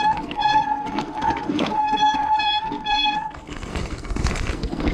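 Wet mountain-bike disc brakes squealing in a steady high tone, cutting in and out several times as the brakes are dragged and released, then stopping about three and a half seconds in. Under it the tyres and bike rattle and knock over a wet, rocky trail.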